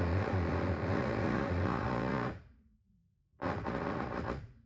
iPhone 12 recording (stereo sound extracted from video) of somebody using a drill on the other side of a not very thick wall.